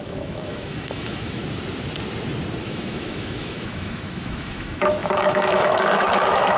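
Wind and surf hiss with a few faint ticks; about four and a half seconds in, a handful of coloured balls drops into a plastic rain gutter and rolls down it, a sudden loud rumble with many small clicks and a steady ringing hum from the gutter.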